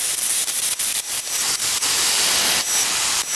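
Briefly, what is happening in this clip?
Wood lathe with a hand-held turning tool cutting into a spinning red mallee burl bowl blank, a steady hiss of wood being cut, with scattered short ticks.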